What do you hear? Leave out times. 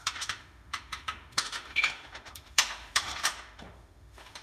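A wrench undoing the bolts that hold a steel hole-saw template to a truck frame: a run of irregular metallic clicks and clinks.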